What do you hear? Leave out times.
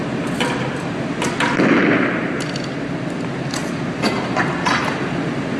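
Archery bows shooting arrows.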